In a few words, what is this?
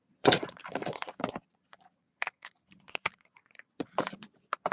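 toy figures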